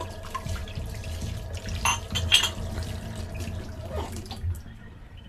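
Kitchen tap running into a stainless steel sink while a glass is rinsed under the stream, with two sharp clinks about halfway through. The water noise eases off near the end.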